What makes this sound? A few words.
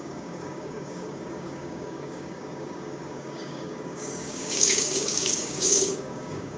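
tap water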